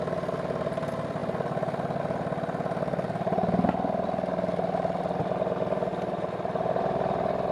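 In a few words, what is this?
outboard motor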